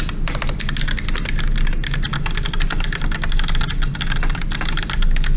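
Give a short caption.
Steady touch-typing on a KBD8X MKII mechanical keyboard built with a brass full plate, stock Gateron Yellow linear switches and GMK 9009 keycaps. Dense, continuous key clacks, with the case alternating between a polycarbonate top on an aluminium bottom and an all-polycarbonate case.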